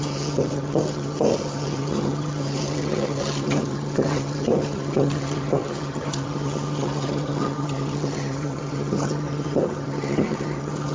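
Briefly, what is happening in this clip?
A wooden spoon knocks and scrapes against a stainless steel pot as thick cornmeal mush is stirred, with irregular knocks. Underneath is the steady hum of the electric hob under the pot.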